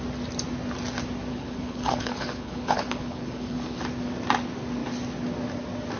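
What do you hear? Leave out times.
Biting into and chewing a crisp homemade chocolate-and-raisin cookie: a series of sharp crunches.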